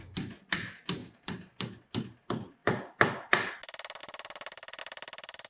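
Hammer striking a small steel plate clamped in a bench vise, folding it over into a 90-degree bend. Sharp metallic blows come about three a second; about three and a half seconds in they quicken into a rapid run of light taps.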